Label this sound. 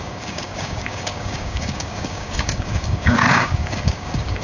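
horse hooves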